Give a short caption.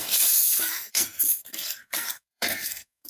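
Flat steel spatula scraping and knocking against a stainless steel pot as it stirs lumps of jaggery in a little water, melting them into syrup. The strokes are irregular.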